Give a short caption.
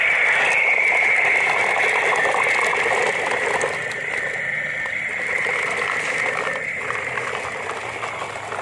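A toy RC dump truck towing a line of plastic toy trucks over concrete paving blocks.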